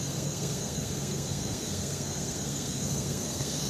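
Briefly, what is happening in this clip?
Steady low engine hum and rumble of a slowly moving vehicle, heard from on board, with a faint steady high-pitched whine above it.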